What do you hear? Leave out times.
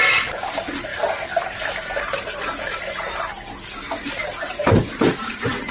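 Tap water running into a stainless steel sink while fish are rinsed by hand and drained in a plastic colander over a bowl.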